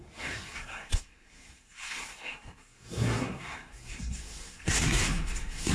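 Scuffle close to the microphone: clothing rustling and bodies shifting, a sharp knock about a second in, and a loud sudden thump with rustling about five seconds in.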